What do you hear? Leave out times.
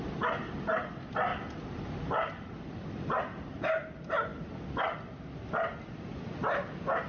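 Husky puppy barking at a plastic bag in the yard, a string of about sixteen short, sharp barks.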